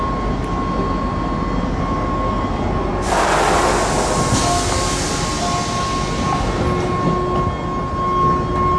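JR 211 series train's air-operated doors closing: a sudden loud hiss of air about three and a half seconds in, fading over a couple of seconds, over a steady high whine.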